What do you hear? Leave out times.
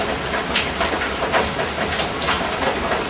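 A spark plug being threaded into a motorcycle cylinder head by hand with a spark plug wrench: irregular light metallic clicks and scrapes.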